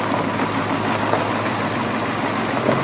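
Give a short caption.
Detroit Diesel 8.2L V8 diesel of an Ottawa YT-30 yard spotter truck idling steadily, its cab tilted up off the engine.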